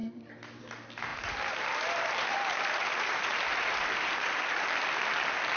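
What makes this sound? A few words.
audience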